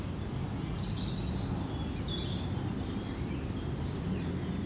Ditchling Common, Hassocks, UK - Lazing in a park on a summers day
Recorded while eating a picnic. People, dogs, insects and planes pass by.
South East England, England, United Kingdom, 31 May, 12:55